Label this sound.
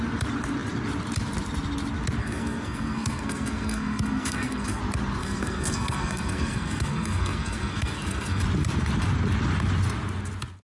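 football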